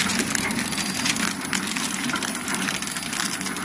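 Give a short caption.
Horizontal pillow-bag flow-wrap packing machine running while it wraps chocolates: a continuous mechanical clatter of fine, rapid ticking with a thin steady high whine.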